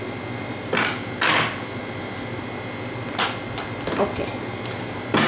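Tarot cards being shuffled by hand and laid down on a wooden table: a string of short card swishes and slaps, loudest about one and a half seconds in and again just before the end.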